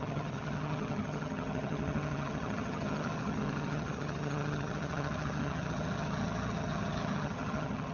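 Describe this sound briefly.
Homemade tin-can Stirling engine running steadily, its wire crankshaft and flywheel turning a small generator, making a fast, even mechanical rattle over a low hum.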